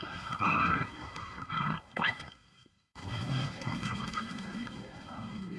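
Two dogs play-fighting, growling at each other in rough bursts, with one short, sharp, rising yelp a little before the middle. The sound drops out for about half a second just after the yelp.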